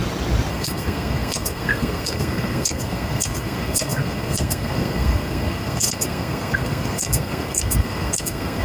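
Herb scissors snipping fresh basil leaves: about fifteen faint, sharp snips at irregular intervals, with a pause of a second or so in the middle.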